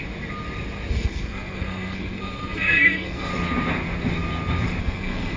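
Komatsu PC2000 hydraulic excavator running steadily, heard inside the operator's cab, with a warning alarm beeping about once a second. A brief, louder, higher-pitched tone sounds about two and a half seconds in.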